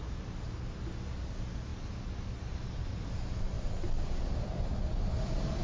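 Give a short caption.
Pressure washer wand spraying a concrete sidewalk, a steady hiss over the low rumble of street traffic.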